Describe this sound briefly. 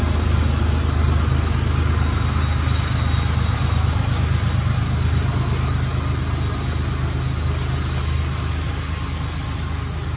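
Diesel freight locomotives running, a steady low engine rumble that slowly grows quieter.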